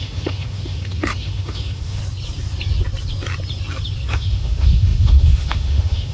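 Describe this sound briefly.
A man chewing a mouthful of food with his mouth closed: soft, irregular mouth clicks and smacks over a low steady rumble.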